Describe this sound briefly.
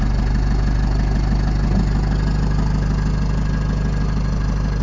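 Nissan Navara's 2.5-litre turbo-diesel engine starting and idling, heard at the tailpipe of a 3-inch straight-through exhaust with an aftermarket muffler newly fitted.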